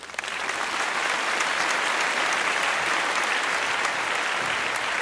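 Applause: many hands clapping, swelling in over the first half-second and then holding steady.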